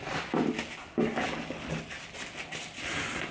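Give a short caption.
Clear plastic bag crinkling and rustling as it is handled.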